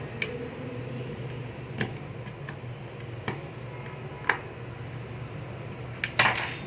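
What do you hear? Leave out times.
Scattered light clicks and taps of small 3D-printed plastic parts and screws being handled during assembly.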